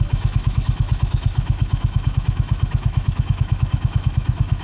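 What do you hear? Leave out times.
Honda CB350 RS's air-cooled single-cylinder engine idling steadily through its stock exhaust, an even, rapid beat of firing pulses.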